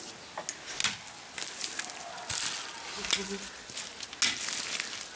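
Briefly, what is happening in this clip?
A long-handled garden hoe chopping into compacted earth to loosen the soil.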